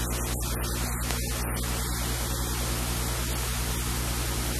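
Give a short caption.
Steady electrical hiss with a low mains hum: the recording's noise floor, with no other sound standing out.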